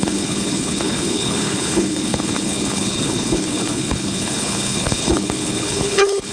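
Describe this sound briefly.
Raw wideband audio from Voyager 2's Plasma Wave Subsystem near Neptune: a dense low hiss and rumble with steady interference tones from the spacecraft, and scattered clicks.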